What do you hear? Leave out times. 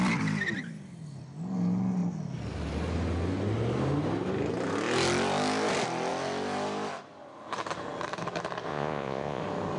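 Supercar engines revving and accelerating one after another, in cut-together clips. The revs rise and fall repeatedly.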